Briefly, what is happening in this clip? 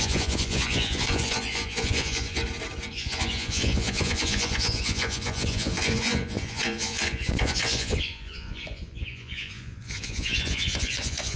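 Toothbrush bristles scrubbing rust stains off painted car body metal around the fuel filler opening. The rubbing strokes are scratchy and continuous, with two short pauses.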